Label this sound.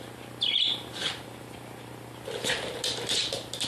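parakeet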